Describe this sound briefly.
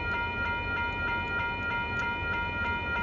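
Double-headed DFT-class diesel-electric locomotives idling while standing: a steady low engine rumble with a constant high whine on top.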